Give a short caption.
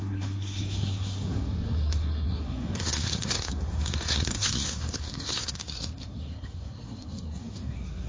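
Hand work on a jet-ski engine during assembly.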